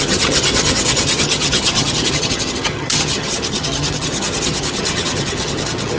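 A crayon laid on its side and rubbed back and forth over paper on a clipboard, shading a large area: a steady, scratchy rubbing in quick, even strokes. One sharp tap about three seconds in.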